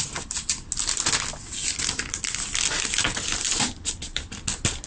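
Sheets of thin printed craft paper rustling and crinkling as a stack is handled and shuffled by hand.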